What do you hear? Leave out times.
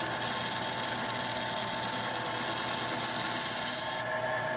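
Skil 3386 bench band saw running, its 1/4-inch 6 TPI blade cutting through high-density foam: a steady hum with a constant hiss over it.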